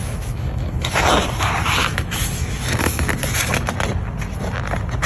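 Pages of a large printed book being turned by hand: paper rustling and crinkling, loudest about a second in, with small scattered paper ticks.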